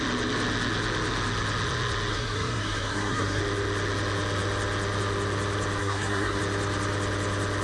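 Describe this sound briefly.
Rotax 582 two-stroke twin engine of a homebuilt float gyroplane, with its pusher propeller, running at high power on a take-off run across the water.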